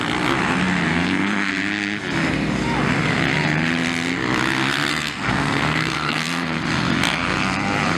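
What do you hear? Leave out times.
MX1-class motocross bike engines racing on a dirt track, revving up and dropping back again and again as the riders work the throttle and change gear.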